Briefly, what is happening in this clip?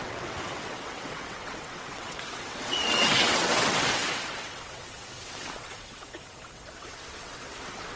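Sea washing against a rocky shoreline, with wind buffeting the microphone.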